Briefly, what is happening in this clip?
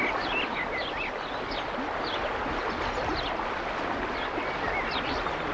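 River water rushing steadily over shallow gravel riffles, with short high bird chirps now and then.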